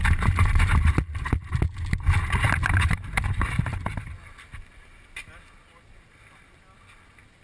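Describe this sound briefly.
Mountain bike riding down a dirt track, heard from a camera mounted on the bike: wind on the microphone, tyres on the dirt and the bike rattling and knocking over bumps.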